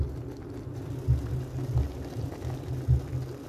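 Pot of chicken noodle soup simmering, with a steady low bubbling hiss and soft low bumps every half second or so.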